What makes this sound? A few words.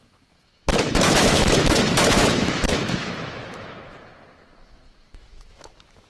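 machine gun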